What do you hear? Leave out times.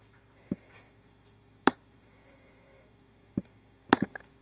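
Computer mouse clicking: about eight single sharp clicks at irregular intervals.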